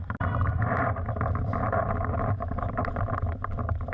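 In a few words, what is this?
camera handling noise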